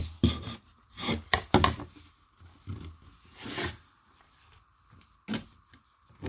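Handling noise of crafting: tulle netting rustling and a chenille pipe cleaner rubbing and scraping as it is worked through holes in a plywood board, in irregular short bursts.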